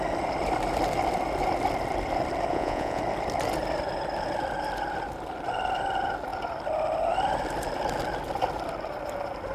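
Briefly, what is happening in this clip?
Radio-controlled off-road truck heard from its own onboard camera: the motor and gears whine, the pitch rising and falling again and again as the truck speeds up and slows down, over the rumble of tyres on dirt and gravel.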